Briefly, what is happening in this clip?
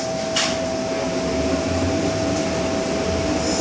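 MTR M-Train at a platform, over a steady hum from its onboard equipment.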